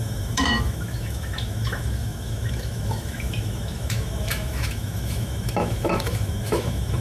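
Olive oil poured from a bottle into an empty frying pan, dripping, with a sharp click of the bottle about half a second in and a few lighter knocks later, over a steady low hum.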